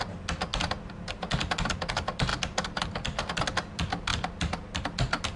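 Rapid, irregular clicking, about seven sharp clicks a second, over a faint steady low hum.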